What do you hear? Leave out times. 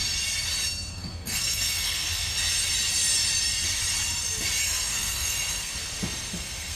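Empty two-bay covered hopper cars of a freight train rolling past, their steel wheels squealing in high ringing tones over a steady rumble and clatter of wheels on rail.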